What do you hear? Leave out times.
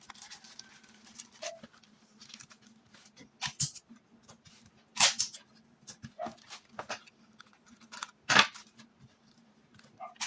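Crafting handling noises.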